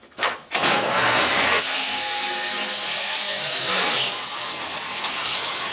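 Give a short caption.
Table saw ripping a pine 2x8 lengthwise.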